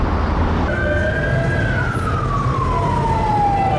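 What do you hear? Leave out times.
Traffic rumble.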